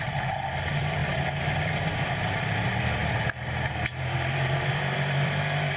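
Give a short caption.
Street stock race car engine at full racing speed, heard from inside the car.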